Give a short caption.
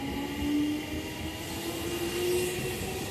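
Tokyo Metro 16000 series electric train pulling away from the platform. Its traction inverter and motors whine, rising steadily in pitch as it accelerates, over a growing wheel-on-rail rumble and clatter as the cars pass.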